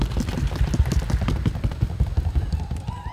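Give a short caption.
Paso Fino horse's hooves beating rapidly in the short, even four-beat fino gait, a quick run of small clicks.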